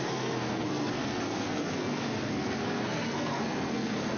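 Pure stock race cars' engines running around a dirt oval: a loud, steady drone of several engines together, with their tones drifting slowly in pitch.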